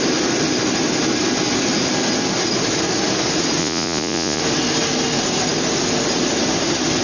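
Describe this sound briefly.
A ⌀70 LDPE blown-film extruder line running: a loud, steady mechanical drone with a strong airy hiss from its drive motors and cooling-air blower, and a few steady tones.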